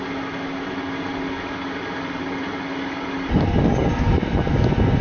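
Crane engine running steadily with a constant hum while it holds a log on its hook. About three and a half seconds in this gives way abruptly to a louder, uneven rumbling noise with scattered clicks.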